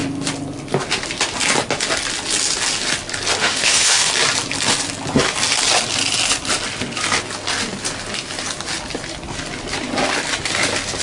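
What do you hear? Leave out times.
Thin black plastic bag wrapping crinkling and crackling in irregular bursts as it is torn open and pulled off a cardboard box.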